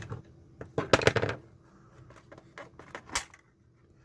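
Plastic case of a handheld multimeter being handled and pried apart: clicks and clatter, loudest in a cluster about a second in, with one sharp click a little past three seconds.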